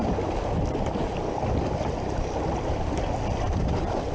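Wind buffeting the microphone over sea water washing against the side of a drifting fishing boat: a steady low rush.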